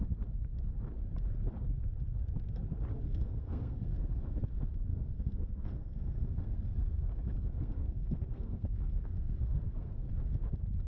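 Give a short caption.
Wind buffeting the microphone of a camera riding on a moving road bike: a loud, steady low rumble.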